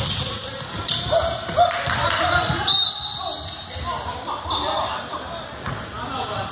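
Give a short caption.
Basketball dribbled on a hardwood gym floor during play, repeated bounces echoing in a large hall, mixed with players calling out.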